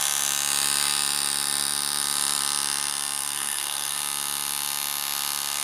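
Makita cordless impact driver running steadily under load, its rapid hammering action driving a fastener into a timber block.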